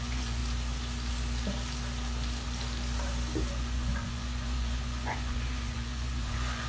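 Ground beef sizzling in a frying pan as it starts to brown, a steady hiss with a few light knocks of a utensil against the pan.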